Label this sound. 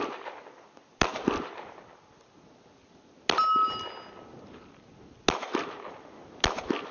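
pistol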